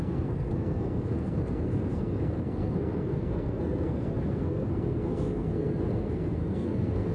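Steady, loud cabin noise inside an Airbus A320 airliner in flight: engine and airflow noise with no breaks. A faint steady hum comes in about four and a half seconds in.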